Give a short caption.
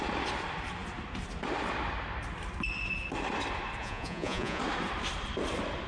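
Tennis rally on an indoor court.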